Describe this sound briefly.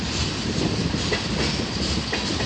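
Freight train boxcars rolling past: steel wheels running on the rails with a steady noise and scattered sharp clicks and clanks.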